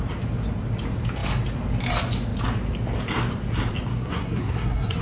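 Close-up sounds of eating: chewing and crunching with small sharp clicks, the sharpest about one and a half seconds in.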